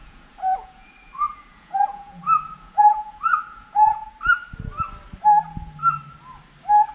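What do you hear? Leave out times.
Gibbons singing: a long series of upward-swooping calls that come faster and climb in pitch.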